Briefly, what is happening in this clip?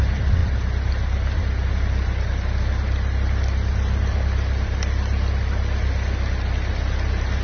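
Heavy rain and fast-flowing floodwater rushing across a road: a loud, steady noise with a strong low rumble underneath.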